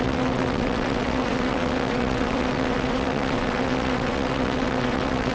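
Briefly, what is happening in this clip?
Steady droning hum with hiss, carried over the analog FPV video downlink's audio channel from the Volantex Ranger EX in flight.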